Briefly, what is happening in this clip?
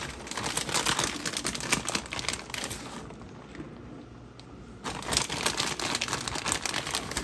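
Packaging crinkling as it is handled, in two long spells of crackly rustling.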